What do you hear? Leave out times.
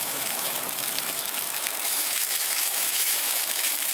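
Hot oil sizzling in a cast-iron skillet on a gas camping stove as cooked white rice is spooned in. The sizzle swells suddenly as the first rice hits the pan, and a metal spoon clicks against the pan a few times.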